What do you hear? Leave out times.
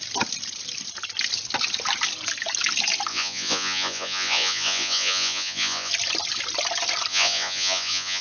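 Water running from a tap and splashing over raw whole chickens as they are rubbed and rinsed by hand, with uneven spattering onto a tray below.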